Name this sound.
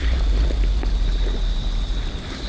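insects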